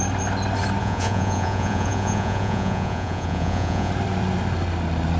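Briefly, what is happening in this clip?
Caterpillar D6R XL crawler bulldozer's diesel engine working under load as the dozer pushes soil and a felled log.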